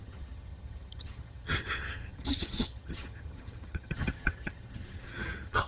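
Breathy, hissing bursts from a person close to the microphone, stifling laughter: one about one and a half seconds in and another about five and a half seconds in, between quiet stretches.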